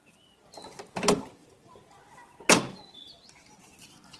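Plastic side grille panel of a Symphony air cooler being pulled off the cooler body. A few knocks and scrapes come about a second in, then one sharp plastic clack a little past halfway.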